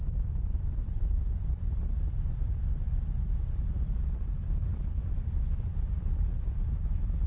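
Honda CB1100RS motorcycle ridden at speed, heard from an onboard camera: steady, loud wind buffeting on the microphone over the low, even note of the bike's inline-four engine.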